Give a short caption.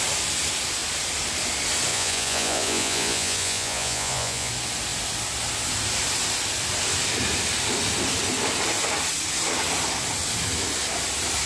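High-pressure washer jet spraying water against a car's wheel, bumper and wing and the wet concrete floor: a steady, continuous hiss with splashing.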